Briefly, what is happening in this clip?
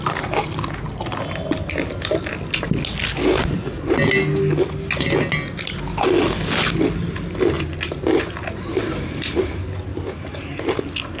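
Several people eating roast chicken with their fingers close to the microphones: irregular bites, crunches and chewing sounds.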